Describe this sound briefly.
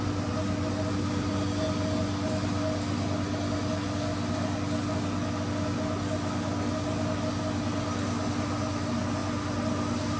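Two-capstan wire drawing, straightening and cutting machine running: a steady mechanical hum with several held tones over an even machine noise.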